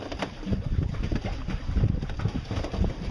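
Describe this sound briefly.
Water sloshing and splashing around a board floating on the water, with wind rumbling on the microphone.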